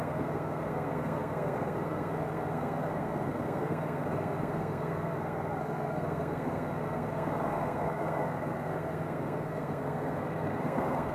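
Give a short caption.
Yamaha Venture touring motorcycle's V4 engine running steadily on stock mufflers while riding, as an even low drone mixed with road and wind noise.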